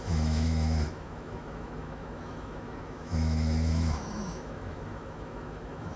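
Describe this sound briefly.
A sleeping woman snoring.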